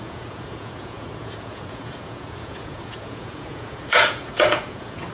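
Two sharp clacks about half a second apart, about four seconds in, as a paintbrush is knocked against a hard surface while being set aside, after a few faint ticks of the brush.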